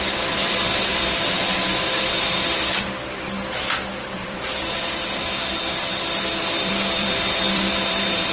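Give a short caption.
Cordless drill running steadily as it bores an exhaust port through an aluminium 4R44E transmission valve body, using a bit that is not sharp enough.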